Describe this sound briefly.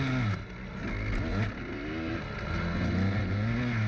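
Dirt bike engine under way, its pitch rising and falling as the throttle is opened and closed.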